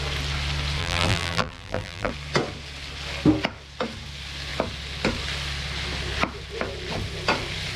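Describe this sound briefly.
Rice frying in a wok, sizzling steadily while a wooden spatula stirs and tosses it, the spatula knocking and scraping against the pan again and again.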